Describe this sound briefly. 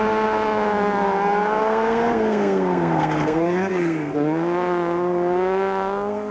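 Racing car engines running at full throttle. First comes a steady high-revving note.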